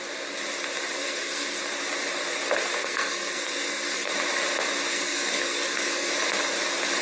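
Steady hiss from an old film soundtrack, with a handful of sharp, irregularly spaced clicks.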